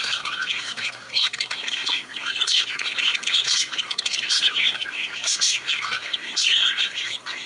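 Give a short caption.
A flock of budgerigars chattering and warbling, with many short, sharp squawks and chirps overlapping without a break.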